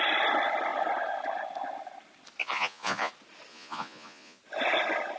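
A person breathing audibly while folding forward: a long, faint exhale that trails off over a couple of seconds, then a few sharp clicks about two and a half seconds in, then another breath near the end.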